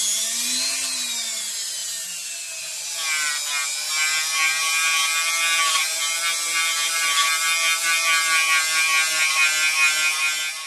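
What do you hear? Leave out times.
Small handheld rotary tool running with a steady whine while its felt polishing wheel buffs compound into the painted plastic body of a scale model car.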